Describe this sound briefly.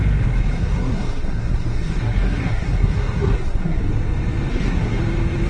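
Honda Civic's D16Y7 four-cylinder engine pulling under acceleration over a steady low road rumble.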